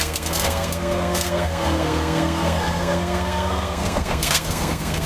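Group H rally car's engine running hard at fairly steady revs, heard from inside the cockpit, over the rush of tyres on gravel with a few sharp stone hits.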